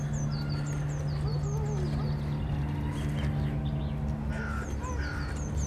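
Small songbirds singing, repeating short high two-note phrases over and over, with a few harsher bird calls toward the end. A steady low hum runs underneath.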